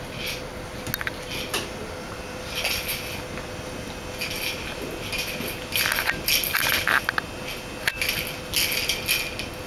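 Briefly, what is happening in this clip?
Bichon Frisé puppies playing with toys on a towel over a wooden floor.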